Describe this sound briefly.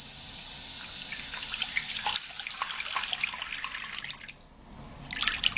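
A bathroom sink tap runs a stream of water into a sink whose drain is clogged, so the water pools instead of draining.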